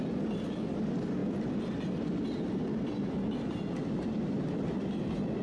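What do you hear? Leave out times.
SNCF BB 69000 diesel locomotive approaching, its engine growing steadily louder.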